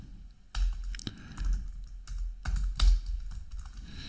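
Typing on a computer keyboard: a handful of separate key presses spread unevenly over a few seconds, over a faint low hum.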